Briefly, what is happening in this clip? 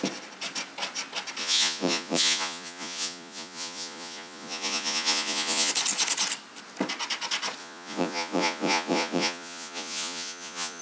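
Pencil eraser rubbing in short, irregular scratchy bursts as pencil lines are erased from cut-out letters, with a few light clicks.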